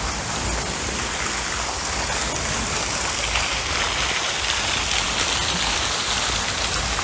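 Garden pond fountain, a vertical jet splashing steadily into the water, with a low wind rumble on the microphone.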